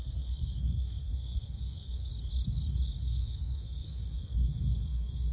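Crickets chirping steadily in a continuous high band at night, over a low, even background hum.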